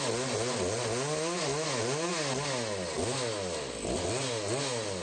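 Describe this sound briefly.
85cc big-bore two-stroke Makita chainsaw on its stock muffler, blipped up and down again and again while cutting into a log round, its pitch rising to high revs and dropping back each time. A fresh chain is being broken in with short throttle blips rather than held wide open.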